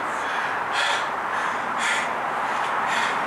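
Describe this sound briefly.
Heavy breathing.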